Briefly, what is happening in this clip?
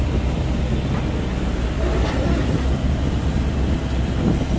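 Hyundai wheeled excavator's diesel engine running steadily under load as it digs and swings its bucket through a pile of sand and gravel. A few sharp metallic clanks come from the bucket and boom working.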